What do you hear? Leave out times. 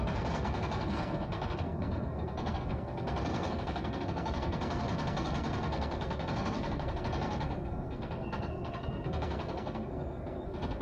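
Inside a moving bus: the engine and road noise make a steady low rumble.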